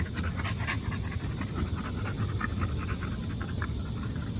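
American bully dog panting in quick, even breaths, several a second, hot from running around.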